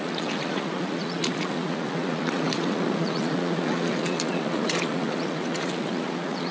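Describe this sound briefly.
Steady wash of sea surf and wind over a rocky reef flat, with scattered faint clicks and splashes.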